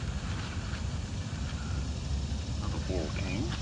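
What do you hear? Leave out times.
Blackberry canes and leaves rustling as they are handled and pulled, with a few short snips of hand pruners cutting out old fruiting canes, over a steady low rumble.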